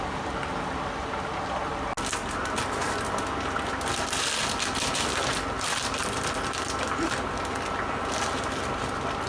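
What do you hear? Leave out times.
Pot of mung bean soup simmering with a steady bubbling, stirred with a spatula.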